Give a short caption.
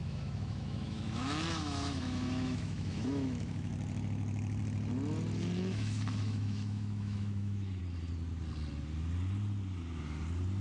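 Off-road racing buggy's engine revving hard as it climbs a steep dirt hill, its pitch rising and falling again and again as the throttle is worked.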